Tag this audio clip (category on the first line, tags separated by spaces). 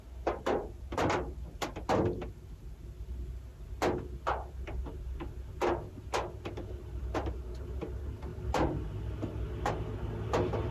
Soundscapes > Urban
belgium car car-interior car-roof cars-passing dripping drips drops falling field-recording iphone-13-mini metal metallic rain raindrops raining rooftop steel traffic water